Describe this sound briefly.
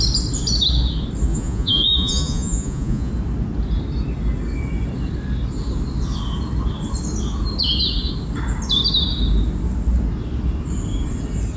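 Small birds chirping and singing in many short calls and trills over a steady low rumble.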